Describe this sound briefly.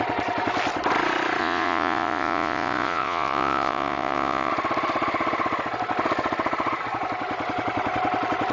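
250cc Honda motorcycle engine running under way, its pitch rising and falling with the throttle.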